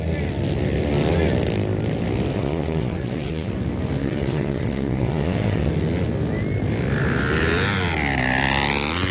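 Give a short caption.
Several dirt-bike engines revving and racing.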